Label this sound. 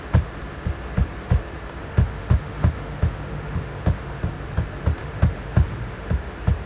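computer clicks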